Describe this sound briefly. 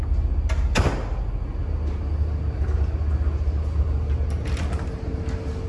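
Steady low rumble of a riverboat's engines heard inside the hull.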